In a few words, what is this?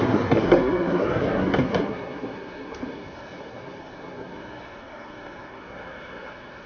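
train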